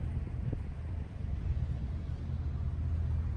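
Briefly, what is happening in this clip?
A steady low engine rumble with a wash of outdoor background noise.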